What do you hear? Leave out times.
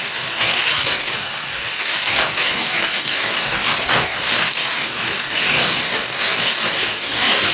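Thick plastic mattress wrapping crinkling and rustling in irregular bursts as hands tear and pull it off a rolled, compressed foam mattress.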